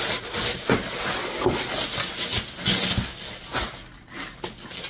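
Packaging rustling and crinkling as tissue paper and plastic wrap are pulled out of a box by hand, with two sharp taps in the first two seconds.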